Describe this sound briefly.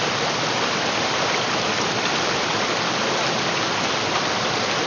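Waterfall.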